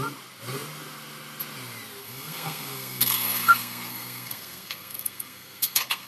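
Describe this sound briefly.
Crane's engine running with a steady hum, its pitch dipping briefly.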